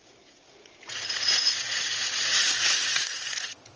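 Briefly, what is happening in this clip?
Dry oats poured from a bag into a bowl.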